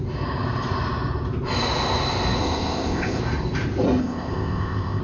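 A woman in labour breathing out hard through pursed lips, a steady rushing breath noise. About four seconds in comes one short vocal sound that falls in pitch.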